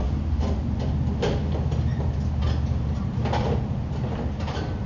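Riding mower's 18 hp Briggs & Stratton opposed-twin engine running at a steady idle, with a handful of short clicks and knocks on top.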